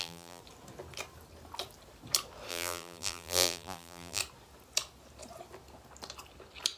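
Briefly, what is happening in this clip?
A person chewing and biting into pork and rice eaten by hand, close to the microphone: many short mouth clicks and smacks.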